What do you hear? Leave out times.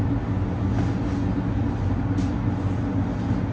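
Steady low hum that does not change, with a few faint soft ticks over it.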